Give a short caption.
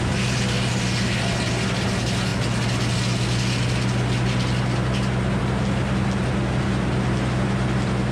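Frick circular sawmill running steadily as a red oak log is fed past the large circular blade on the carriage.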